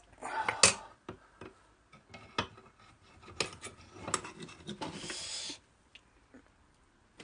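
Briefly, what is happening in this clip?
Steel tools clinking and knocking against a heated motorcycle footrest bracket clamped in a vice, as a screwdriver and a bar are fitted into it and levered to twist the bent part.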